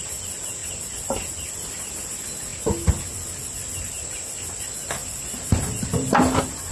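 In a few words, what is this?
chainsaw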